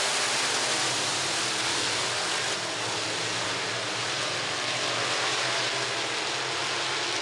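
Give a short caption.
A pack of IMCA Sport Mod dirt-track race cars with V8 engines, all accelerating together on a race restart.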